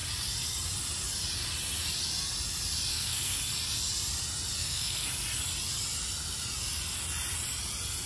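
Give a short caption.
Aerosol can of Frost King foaming coil cleaner spraying continuously onto an air conditioner condenser coil: a steady hiss that slowly wavers in tone.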